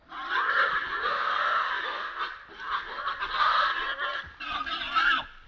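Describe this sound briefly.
Wild boars squealing and screaming in a fight.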